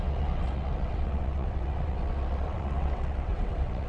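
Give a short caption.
Heavy double-trailer truck's diesel engine running steadily under load on an uphill climb: a deep, even rumble with road noise.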